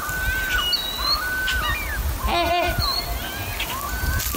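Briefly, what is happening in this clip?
Waterfowl calling repeatedly: short calls throughout.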